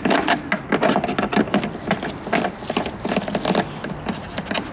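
Hand screwdriver turning a T20 Torx screw out of a motorcycle top case: a run of irregular small clicks and ticks that stops near the end.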